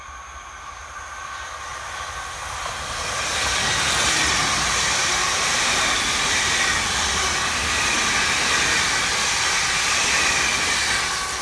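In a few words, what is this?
train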